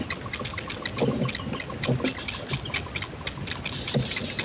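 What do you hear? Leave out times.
Striated heron chicks in the nest giving rapid ticking begging calls, with scattered soft knocks and rustles of nest twigs as the adult heron shifts over them.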